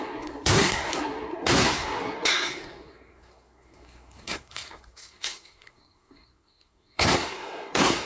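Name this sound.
gunshots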